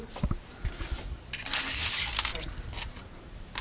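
Light handling noise of small plastic medical supplies on a tabletop: a few soft clicks and knocks, with a rustle about two seconds in.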